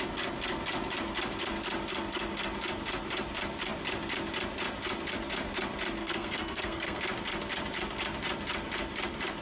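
Rapid, even clicking, about five clicks a second, over a faint steady hum.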